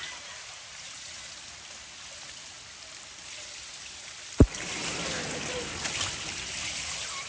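Pool water splashing and churning as a child swims breaststroke, louder in the second half as the swimmer comes closer. A single sharp low thump about four and a half seconds in.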